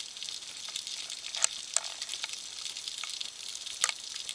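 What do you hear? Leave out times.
Underwater sea ambience heard through a submerged camera: a steady high hiss with scattered sharp clicks and crackles.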